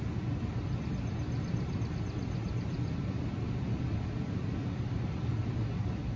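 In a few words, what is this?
fire engine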